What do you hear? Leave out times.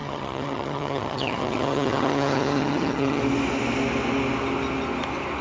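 City road traffic.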